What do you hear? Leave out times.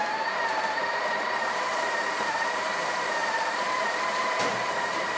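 Breville Barista Express's newly fitted built-in burr grinder running steadily with a slightly wavering motor whine as it grinds coffee into the portafilter on the fifth grind setting.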